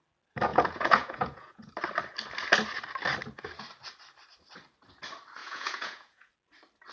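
Hands rummaging through packing material in a cardboard box: irregular crinkling and scratching that starts about half a second in, with short pauses near the middle and near the end.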